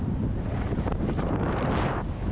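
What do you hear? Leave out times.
Strong wind buffeting a helmet camera's microphone as a mountain bike rolls down a dry, gravelly dirt trail, with frequent knocks and rattles from the tyres and bike over the rough ground.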